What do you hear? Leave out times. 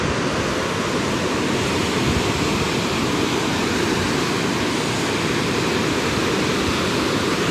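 Steady rushing roar of the Marsyangdi river's rapids churning white over boulders.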